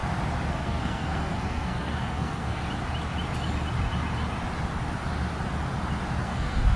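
Wind rumbling on the microphone outdoors, a steady, gusty low noise that grows a little louder near the end, with a few faint high chirps in the middle.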